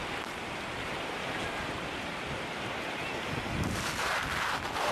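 Steady wind hiss on the microphone over calm water, with a few louder rushes of noise about four seconds in.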